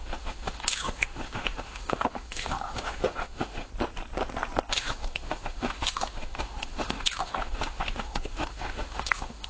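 Mouth sounds of eating raw black tiger shrimp in a chili marinade: wet chewing and smacking with many irregular sharp clicks.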